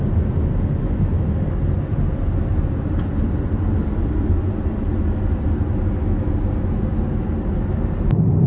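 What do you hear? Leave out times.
Steady cabin noise of an Airbus A350-900 airliner in flight: an even rush and rumble with no speech.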